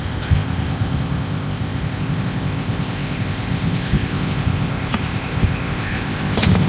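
A putter strikes a golf ball with a faint click, and about a second and a half later the ball drops into the cup with a sharper clack: a holed putt. Underneath are a low background rumble and a steady high whine.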